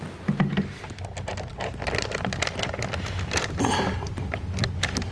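Irregular clicks and knocks of a termination bar, freshly beaded with sealant, being handled and pressed against a concrete block wall over the flashing. A steady low hum runs underneath.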